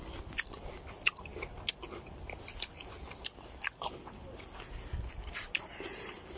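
Someone chewing a freshly picked sweet-and-sour plum close to the microphone: faint, irregular small clicks.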